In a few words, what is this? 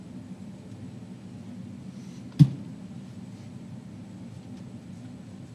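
knock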